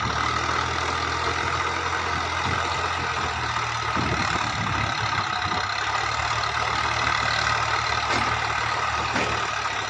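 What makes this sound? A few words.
tractor engine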